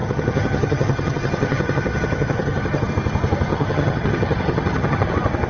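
Boeing CH-47 Chinook tandem-rotor helicopter flying low overhead, its rotor blades beating in a steady rapid pulse of about eleven beats a second.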